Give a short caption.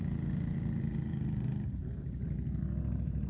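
ATV engines revving hard, rising and falling again and again, as the quads spin their tires through deep greasy clay mud, digging the hole out.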